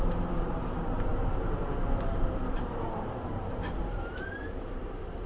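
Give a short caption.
Mercedes-Benz Citaro G C2 Euro 6 articulated bus standing with its engine idling.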